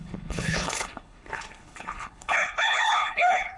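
A rooster crows once, a single call of just over a second about two seconds in.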